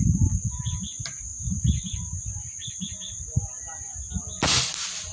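A single air rifle shot about four and a half seconds in, sharp and short with a brief ringing tail; it hits the hanging target, making five hits out of six. Crickets shrill steadily throughout.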